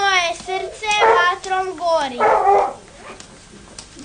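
A child's high-pitched voice in short phrases with gliding pitch, with two rougher, noisier bursts in the middle, then dropping away for the last second.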